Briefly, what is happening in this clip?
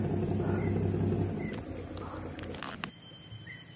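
Riverside outdoor ambience.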